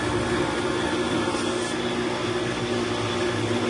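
Pressure washer running steadily, its motor and pump humming under the hiss of the water jet as the soapy car is rinsed down.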